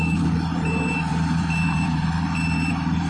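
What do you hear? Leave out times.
A heavy-equipment backup alarm beeping steadily at even spacing over the steady running of the John Deere excavator's diesel engine.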